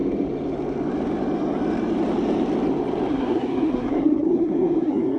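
Henglong Walker Bulldog RC tank's simulated engine sound playing steadily through its small onboard speaker, with a hiss over it that fades out about four seconds in.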